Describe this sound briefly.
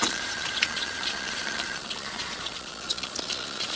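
Cats chewing chopped capelin from a shared bowl: very faint, scattered wet clicks and crunches of eating.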